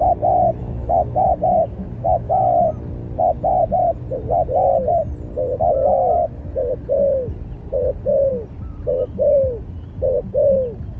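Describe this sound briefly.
Spotted doves cooing: a fast, steady run of short coos in twos and threes, the last note of each group falling in pitch.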